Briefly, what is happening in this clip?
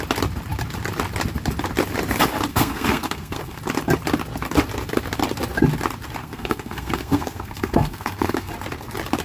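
Wood fire crackling in a small steel wood stove with sparse, sharp pops.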